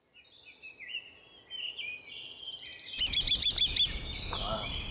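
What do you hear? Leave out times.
Birds calling.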